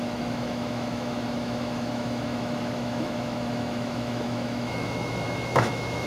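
Steady room tone: a low electrical hum with a fan-like hiss. A single short click comes near the end.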